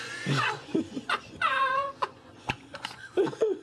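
A group of people laughing together, with a high-pitched squealing voice about one and a half seconds in and a few short sharp clicks.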